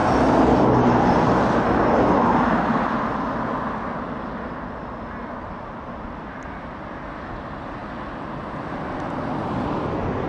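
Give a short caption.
Lorries and cars driving past on a main road, the traffic noise swelling and fading as they pass.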